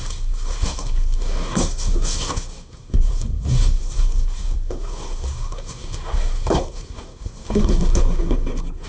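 Cardboard shipping case being opened by hand: flaps pulled back and the boxes inside handled, giving irregular rustling and scraping with two sharp knocks, about three seconds in and near the end.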